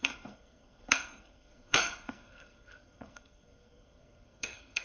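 Metal server cutting into a baked vegetable gratin and knocking against the ceramic baking dish: sharp clicks about a second apart, then a quick run of clicks near the end as the portion is lifted out onto the plate.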